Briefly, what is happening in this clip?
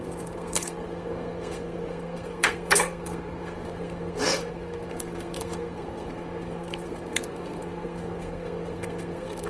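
Scattered metallic clinks and knocks from a small motor's parts and hand tools being handled at a bench vise as the motor is dismantled for its copper coil.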